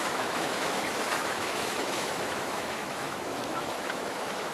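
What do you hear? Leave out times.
Waterfall Geyser erupting.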